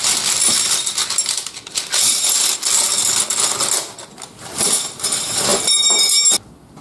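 Aluminium camp-stretcher poles clattering and clinking against each other as they are gathered up and pushed into a nylon stuff bag. A brief metallic ring sounds near the end, and the rattling stops sharply about six and a half seconds in.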